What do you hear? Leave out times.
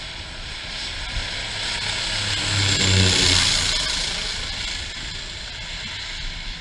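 Small propeller plane flying low overhead on its landing approach.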